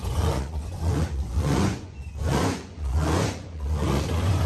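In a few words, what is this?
truck engine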